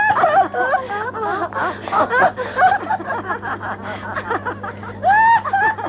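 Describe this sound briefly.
Women laughing and giggling in quick, high-pitched peals.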